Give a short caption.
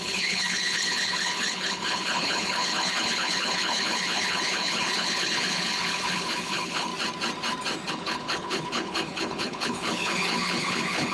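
Metal lathe cutting a spinning part, the tool squealing at a high pitch that shifts through the cut over the steady hum of the machine.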